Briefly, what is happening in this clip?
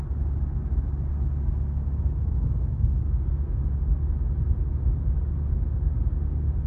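Steady low rumble of a car cruising at motorway speed, heard from inside the cabin: tyre, road and engine noise with no changes of pace.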